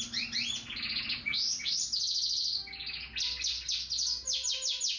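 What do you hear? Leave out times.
Domestic canary singing.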